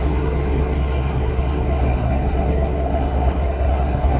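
Diesel locomotive engine idling, a steady, even low hum.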